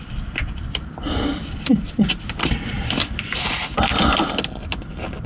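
Rustling and scattered small clicks of a flexible plastic pouch of gear oil being squeezed into a rear differential's fill hole, with a brief grunt about one and a half seconds in.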